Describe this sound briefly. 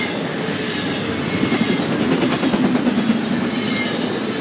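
Loaded double-stack container well cars rolling past close by: a steady rumble of steel wheels on rail, with a regular clickety-clack as the wheel trucks cross rail joints and short, high-pitched wheel squeals.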